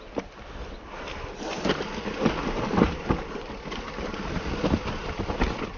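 Mountain bike riding fast down a rough trail: tyres rolling and crunching over rock and gravel, with frequent knocks and rattles from the bike. It gets louder about one and a half seconds in.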